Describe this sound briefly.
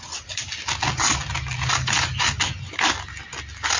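Scissors cutting sheets of P240 waterproof sandpaper: a quick run of snips and clicks, with the stiff paper rustling between cuts.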